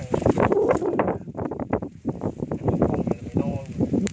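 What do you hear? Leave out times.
People talking in Vietnamese almost throughout, with scattered small sharp clicks among the talk.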